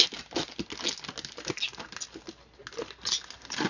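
Foil trading-card pack wrapper being torn open and crinkled as the cards are pulled out. The crackling is irregular and is loudest just after the start and again near the end.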